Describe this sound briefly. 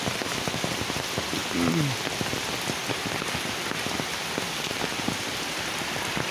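Heavy rain falling steadily on foliage and ground, a dense continuous hiss, with drops striking the umbrella just overhead.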